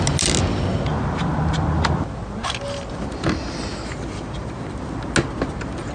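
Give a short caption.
Small clicks and taps of a screwdriver taking the screws out of an Apple keyboard's plastic bottom case.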